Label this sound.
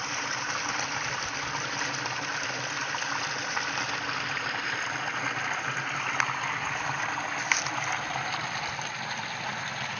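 flowing water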